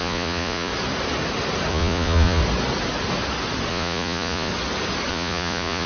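Steady, loud rushing hiss spread evenly from low to high pitch, with a brief low rumble about two seconds in.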